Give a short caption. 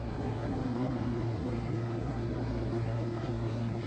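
Diesel engine of farm machinery running steadily with a deep, even hum.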